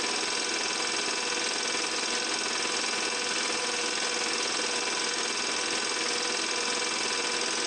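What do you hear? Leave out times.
Film projector running steadily, a continuous mechanical whirr and clatter of motor and film transport with no change.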